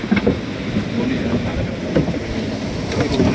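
Fishing boat under way at sea: a steady low rumble of engine and wind, broken by several short, sharp knocks.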